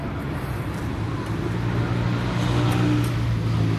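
A motor vehicle's engine running with a low steady hum that grows louder over the first three seconds, as if approaching or passing.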